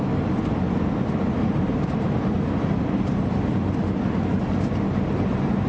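Steady cabin noise inside an Airbus A319 descending on approach: an even, loud rumble of the engines and the air rushing past the fuselage.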